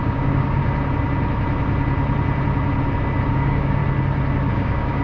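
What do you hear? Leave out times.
Vehicle engine running steadily, heard from inside the cab.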